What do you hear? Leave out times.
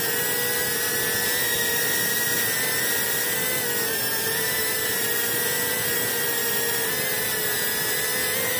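Whine of a GEPRC CinePro 3-inch 4S FPV drone's brushless motors and propellers in flight, heard through its onboard camera.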